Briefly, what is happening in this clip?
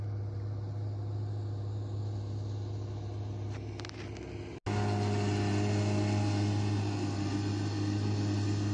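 Fendt 409 Farmer Vario tractor's diesel engine running steadily under load while mowing with a Pöttinger disc mower, growing gradually louder as it approaches.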